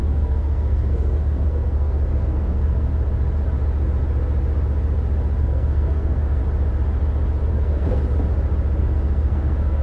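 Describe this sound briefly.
A car driving on city streets: a steady, heavy low rumble of road and engine noise.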